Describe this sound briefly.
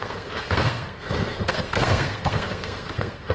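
High-voltage electrical equipment failing and arcing.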